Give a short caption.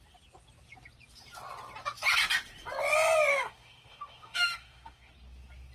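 A flock of adult chickens and half-grown chicks clucking in many short calls.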